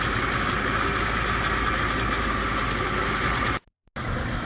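A small boat's outboard motor running steadily at low speed, a low hum with a steady hiss over it. The sound cuts out completely for a moment just before four seconds in, then carries on unchanged.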